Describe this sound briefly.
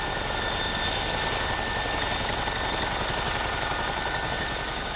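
Boeing CH-47F Chinook helicopter running on the ground: its Honeywell T55 turboshaft engines give a steady, high whine over a constant loud rush of rotor and engine noise.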